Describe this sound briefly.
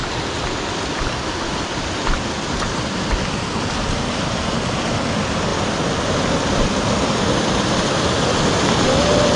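Rushing water, a steady hiss that grows gradually louder.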